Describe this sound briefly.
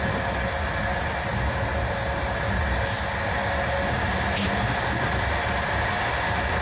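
Inside a moving passenger train carriage: the steady rumble of the wheels running on the rails, with a faint steady high whine.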